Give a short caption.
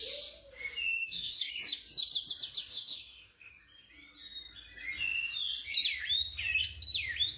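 Oriental magpie-robin (kacer) singing in long continuous phrases of varied whistles and chirps. Most phrases end in a fast run of rapid high notes, with short pauses between them.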